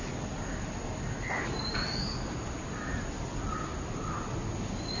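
Birds calling: a short rising whistle repeats about every three seconds, with scattered brief lower calls, over a steady low hum.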